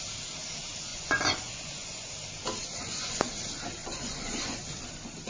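Oil sizzling steadily in an aluminium pressure cooker as freshly added tomatoes are stirred in with a wooden spoon, the spoon knocking against the pot several times.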